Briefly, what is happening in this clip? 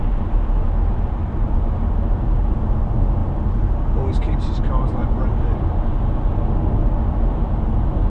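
Interior noise of a BMW 730d cruising at motorway speed: a steady rumble of tyres on the road mixed with the drone of its 3.0-litre straight-six diesel, heard from inside the cabin.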